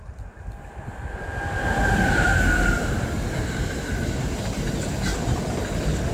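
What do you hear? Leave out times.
A train arriving and rolling past close by.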